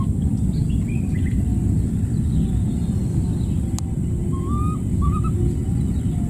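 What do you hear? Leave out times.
Outdoor ambience: a steady low rumbling noise.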